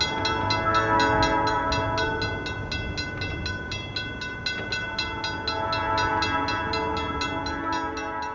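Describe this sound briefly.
A railroad grade-crossing bell dings rapidly while a train horn sounds two long blasts.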